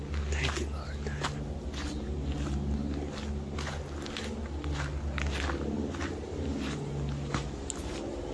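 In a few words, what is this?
footsteps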